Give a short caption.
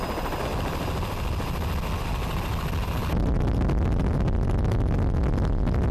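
Helicopter noise heard from aboard the aircraft: a steady engine and rotor din.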